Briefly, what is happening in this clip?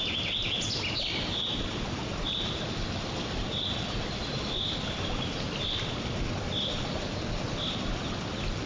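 Songbirds singing in spring woodland.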